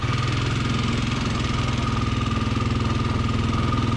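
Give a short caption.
Honda ATV's single-cylinder engine running as it rides along a dirt trail.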